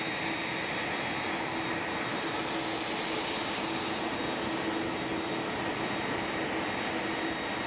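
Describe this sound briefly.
Boeing 737-500 airliner's CFM56-3 turbofan engines at takeoff thrust: a steady, loud jet roar with a low hum and a thin whine running through it as the plane lifts off and climbs away.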